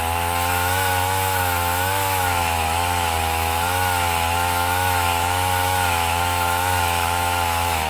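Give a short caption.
Backpack brush cutter's engine driving a chainsaw-bar attachment, cutting into a coconut palm trunk. The engine runs under load without a break, its pitch wavering up and down as the chain bites.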